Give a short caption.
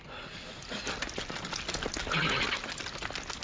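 A wet man shaking his head and body like a dog drying off: a rapid spatter of flung water and flapping.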